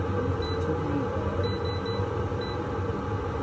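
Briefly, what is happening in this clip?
Air fryer fan running steadily while its touch-panel buttons give a short high beep with each press.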